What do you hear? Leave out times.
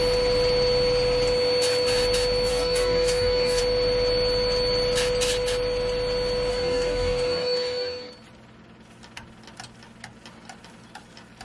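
Workshop machinery running beside the wood lathe: a loud steady whine over a hiss.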